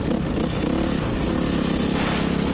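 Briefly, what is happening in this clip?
Suzuki RM-Z450 four-stroke single-cylinder dirt bike engine running while ridden, its pitch rising and falling with the throttle.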